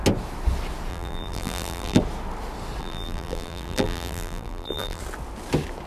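Paint thickness gauge beeping four times, a short high beep about every two seconds, as its probe is set against the car's body panels to check for repainted panels. A light tap falls between the beeps, and a low steady hum runs underneath.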